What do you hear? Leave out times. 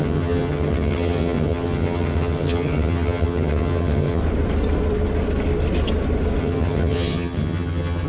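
Steady low rumble of a parked vehicle's engine idling, heard from inside the cab.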